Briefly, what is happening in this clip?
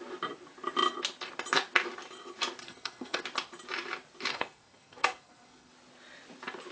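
Small metal hardware clinking and clicking at irregular intervals as screws are handled and fitted into the metal plate on the underside of an office chair seat.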